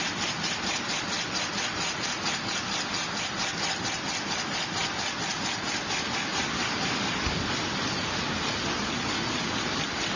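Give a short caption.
Double-blow header press forming M5 x 25 screw blanks, running with a loud, steady mechanical clatter.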